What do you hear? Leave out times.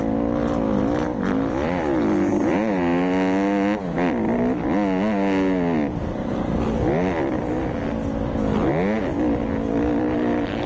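Honda CRF150R's four-stroke single-cylinder engine revving hard under race throttle, its pitch climbing and dropping again and again as the rider accelerates, shifts and rolls off for corners.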